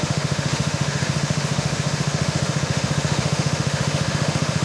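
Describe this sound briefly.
Small motor driving a bamboo river raft, running steadily with a rapid even chug.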